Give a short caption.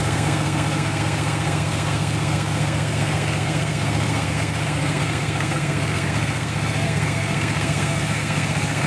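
Vertical band sawmill running steadily as its band blade saws through an old teak log: a loud, even mechanical drone that holds constant throughout.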